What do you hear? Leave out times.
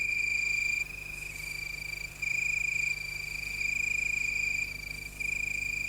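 A cricket trilling.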